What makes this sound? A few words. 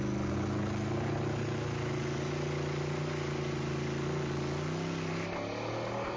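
race car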